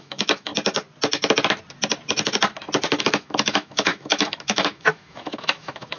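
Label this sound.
saw and chisel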